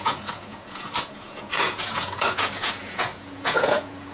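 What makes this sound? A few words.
hand tools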